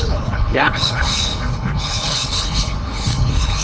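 Parrots calling over and over in the trees, faint, short, high squawks.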